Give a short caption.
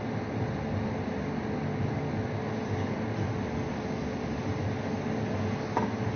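Steady mechanical hum and rushing noise with one constant mid-pitched tone and a low rumble underneath, unchanging throughout.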